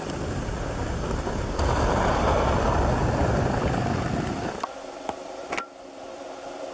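Low rumbling noise on the camera's microphone for about five seconds, then a few sharp clicks, the loudest about five and a half seconds in, followed by a faint steady hum.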